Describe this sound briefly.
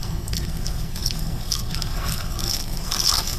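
Close-up chewing of crispy fried chicken: irregular crunches and crackles of the breading, clustered in louder bursts a few times, over a steady low background hum.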